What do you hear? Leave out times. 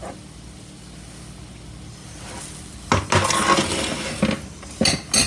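Metal spoon clinking and scraping against a frying pan as fried apple slices are served into a bowl.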